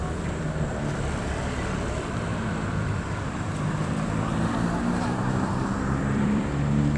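Road traffic: the engine of a nearby vehicle running with a steady hum over the noise of passing cars, growing louder near the end.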